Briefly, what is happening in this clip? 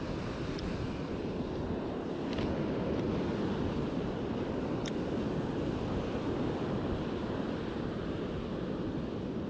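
Ocean surf breaking and washing up the beach, a steady rushing wash, with wind buffeting the microphone.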